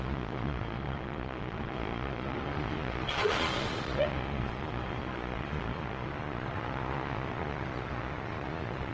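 Heavy diesel truck engine idling steadily, with a short, sharp hiss of air from the truck's air system about three seconds in.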